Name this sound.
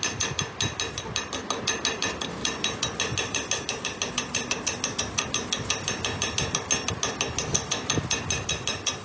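mechanism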